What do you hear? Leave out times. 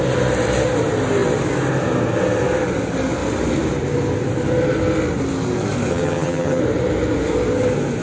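Street stock race car engines running hard on a dirt oval.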